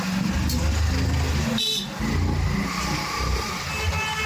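Road traffic from a moving motorcycle: steady engine rumble, with a vehicle horn honking near the end.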